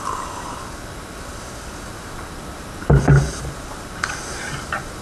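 A ceramic mug set down on a wooden desk: two sharp knocks in quick succession about two and a half seconds in, over a steady low hiss, followed by a few faint clicks.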